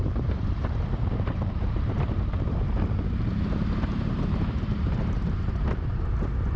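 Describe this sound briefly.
Heavy wind buffeting on the microphone with tyre and road noise from a car driving at highway speed, steady throughout.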